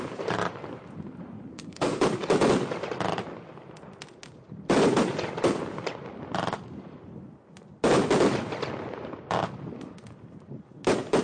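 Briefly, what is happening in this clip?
PGE Golden Willow Fan firework battery (fan cake) firing.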